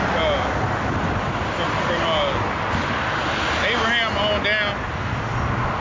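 Steady road traffic noise from cars passing, a continuous low rumble, with snatches of voices over it.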